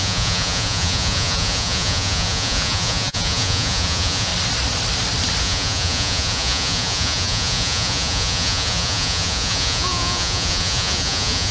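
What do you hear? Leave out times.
Steady outdoor background noise.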